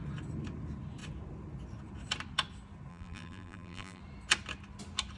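A handful of small, sharp metallic clicks at irregular intervals as a nut is fiddled by hand onto a stud of a clutch slave cylinder bracket, trying to start it on the thread, over a low steady hum.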